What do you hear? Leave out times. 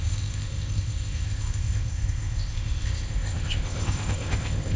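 Small bulldozer's diesel engine running.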